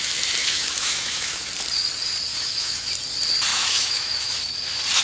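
Water spraying from a garden hose nozzle over a basket of apples to rinse them: a steady high hiss. A thin, steady high tone joins about one and a half seconds in and drops out near the end.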